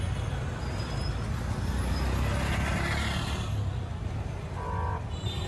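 Busy street traffic of three-wheeler auto-rickshaws and motorcycles running past: a steady engine rumble, swelling as a vehicle passes one and a half to three and a half seconds in, with a short horn beep about four and a half seconds in.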